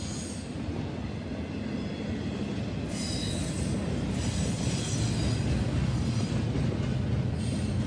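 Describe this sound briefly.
Double-stack intermodal container well cars of a freight train rolling past at close range.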